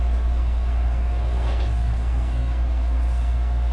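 A steady low hum of room noise with a thin steady tone above it, and no speech.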